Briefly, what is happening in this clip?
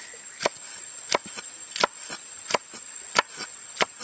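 Large kitchen knife slicing a green chili on a wooden chopping block, each stroke ending in a sharp knock of the blade on the wood.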